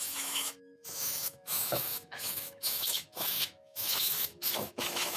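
Canned-air duster firing a rapid series of short hissing blasts, roughly two a second, blowing dust out of the guitar body's pickguard cavities.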